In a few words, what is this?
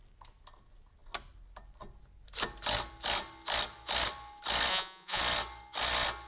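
impact driver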